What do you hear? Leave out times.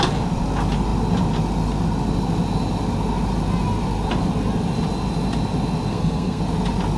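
JCB backhoe loader's diesel engine running steadily while its backhoe bucket breaks down a brick wall. A few sharp knocks and crashes of masonry break through.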